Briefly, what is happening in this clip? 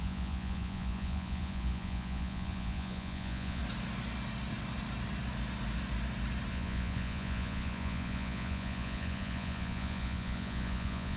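CSX GE diesel-electric locomotives pulling a coal train out of the yard, heard from inside a car.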